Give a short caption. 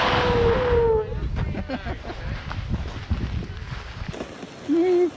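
Snow tubes sliding fast down a groomed snow lane: a loud, steady rush of wind on the microphone and tube-on-snow hiss.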